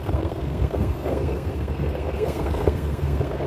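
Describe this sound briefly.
Steady low rumble of wind buffeting the microphone, mixed with choppy water splashing against a small john boat's hull as it moves along.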